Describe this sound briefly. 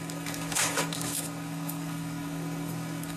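A paper card and a ribbon being handled on a cutting mat: brief rustles and crinkles.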